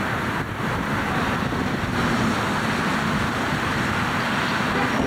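Steady outdoor background noise of wind on the microphone and distant road traffic, with a short tap about five seconds in.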